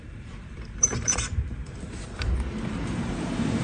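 Metal lever handle and latch of a glazed French door clicking and rattling about a second in as the door is opened, followed by a low outdoor rumble that grows louder as the door swings open.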